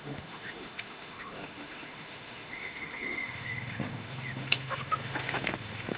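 Chickens clucking faintly, with a few short clicks and rustles.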